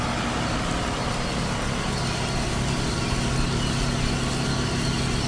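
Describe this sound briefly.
John Deere 6R tractor's diesel engine running steadily under load, pulling a Grange strip-till cultivator whose discs and legs cut through the soil and stubble.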